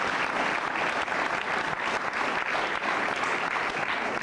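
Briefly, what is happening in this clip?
Theatre audience applauding.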